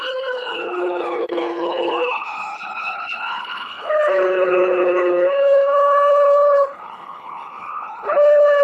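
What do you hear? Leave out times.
Golden retriever howling along with an ambulance siren's rising and falling wail.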